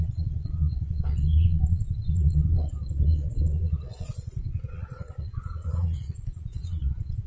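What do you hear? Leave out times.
Outdoor ambience: a steady low rumble of wind on the microphone, with faint bird chirps and a few soft rustles and clicks.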